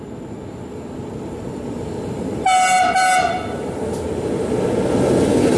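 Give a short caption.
Freight train coming into the station and rolling through.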